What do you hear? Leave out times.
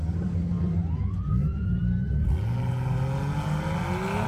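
Car engine revved hard over and over during a tyre-smoking burnout, its pitch climbing and dropping in quick repeated pulses, with crowd voices and shouting around it.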